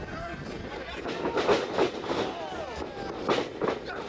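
Spectators shouting around a pro wrestling ring, broken by sharp impacts from the wrestlers' bodies in the ring, twice a little under two seconds in and twice again shortly before the end.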